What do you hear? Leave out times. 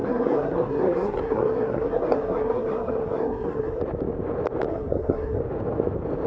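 A bicycle riding along a city road.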